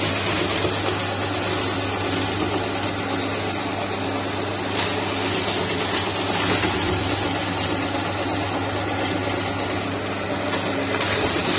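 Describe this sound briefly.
Electric meat grinder's motor running with a steady hum while its auger grinds Oreo cookies, with short crunches now and then as cookies are crushed.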